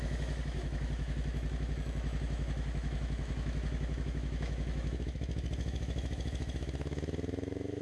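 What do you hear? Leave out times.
Suzuki GS500's air-cooled parallel-twin engine through a Dominator GP1 aftermarket exhaust, idling with a steady low rumble.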